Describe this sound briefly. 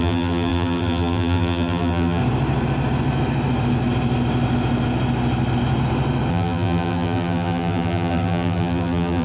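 Crawler bulldozer's diesel engine running steadily at low speed.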